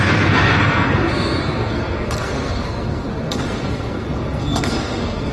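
A single loud impact from the honor guard's drill on the stone floor, ringing out in a long echo through the marble hall. Three faint sharp clicks follow, each a second or so apart.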